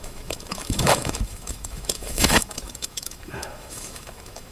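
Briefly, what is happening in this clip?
A tree climber moving through a ginkgo's branches: metal climbing hardware clinking and branches knocking, with twigs rustling between the knocks.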